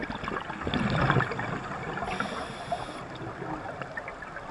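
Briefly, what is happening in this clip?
Scuba diver breathing through a regulator underwater.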